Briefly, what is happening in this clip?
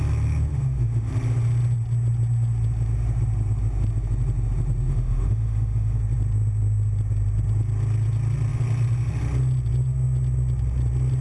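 Big Bear Choppers custom motorcycle's V-twin engine running under way at speed, recorded on the bike. It gives a loud steady drone whose low note shifts a few times as the throttle changes.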